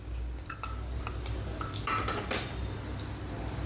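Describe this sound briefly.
Cumin seeds crackling in hot ghee in a kadhai.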